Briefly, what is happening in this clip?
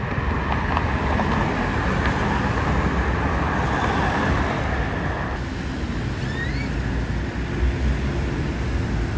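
Road traffic with city buses: a steady low engine rumble of buses and passing cars.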